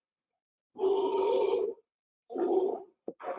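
Polar bear cubs crying to be fed, played back from a video: three hoarse calls, each a second or less, the first about half a second in and the last near the end.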